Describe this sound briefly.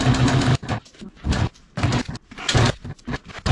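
Juki industrial sewing machine stitching a label onto suspender webbing.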